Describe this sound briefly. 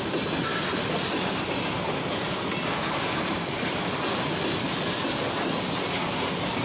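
Loaded freight train of covered hopper cars rolling past, the steady clatter of steel wheels on the rails and over the grade crossing.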